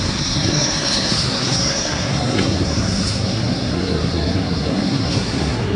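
Small hand-gesture-controlled toy quadcopter flying low, its four propellers giving a steady high whine whose pitch wavers slightly.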